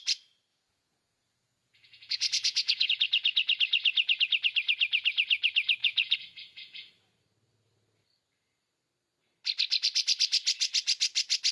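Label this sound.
bulbul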